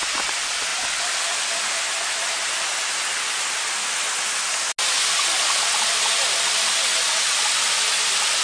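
Steady rush of water from a small waterfall pouring into a pool. The sound breaks off for an instant twice, about halfway and near the end, and is a little louder after the first break.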